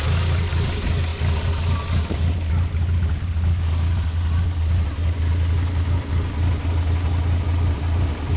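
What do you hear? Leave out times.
Fiat Stilo Abarth 2.4 20V five-cylinder engine, fitted with a custom carbon-fibre intake manifold, idling steadily with a low hum.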